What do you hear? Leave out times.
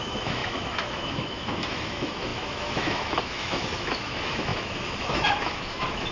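Narrow-gauge steam train running on the rails, a steady rumble with the wheels clicking and knocking over the rail joints.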